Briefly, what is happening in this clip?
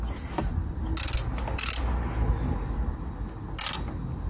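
Ratchet wrench clicking in short bursts as a thermostat housing bolt is tightened.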